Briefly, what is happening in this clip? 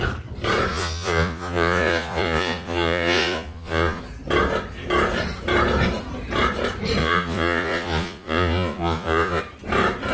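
Pigs grunting in their pens, sometimes rising into short pitched calls.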